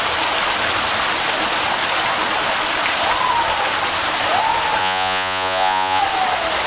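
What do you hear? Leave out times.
Steady rush of running water.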